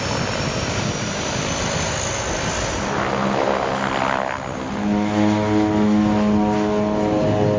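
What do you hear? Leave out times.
Twin turboprop engines of a de Havilland Canada DHC-6 Twin Otter.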